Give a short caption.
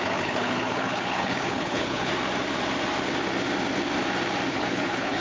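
Case David Brown 995 tractor's diesel engine running as the tractor drives along.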